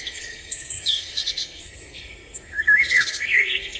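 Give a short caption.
Several birds chirping and singing together.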